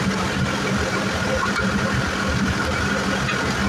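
A steady low mechanical hum over a faint even hiss, with a few faint taps.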